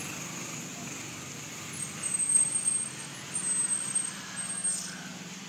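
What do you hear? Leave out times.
Steady low rumble of road traffic.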